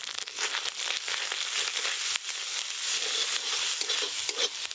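Poppy-seed and melon-seed paste sizzling in hot oil in a kadai, with a metal spatula scraping and stirring it against the pan.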